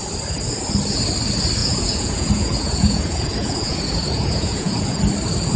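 A steady chorus of insects trilling in several high-pitched bands, with a faint low rumble and a few soft knocks beneath.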